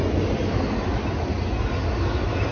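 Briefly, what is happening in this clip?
Double-stack intermodal container well cars of a long freight train rolling past at speed: steady, loud wheel-and-rail noise that swells a little now and then.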